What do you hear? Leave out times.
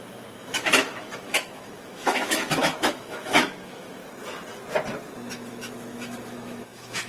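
Kitchen cooking sounds.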